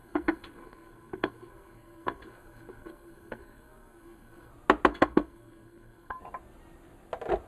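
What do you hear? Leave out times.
Scattered sharp clicks and knocks of a spatula in a plastic food processor bowl and of the bowl's lid going on.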